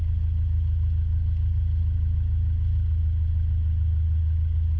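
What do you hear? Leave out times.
Light aircraft's piston engine and propeller running steadily at taxi power, heard close up at the cowling.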